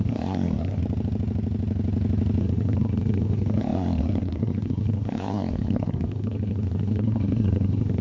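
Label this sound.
motorcycle engine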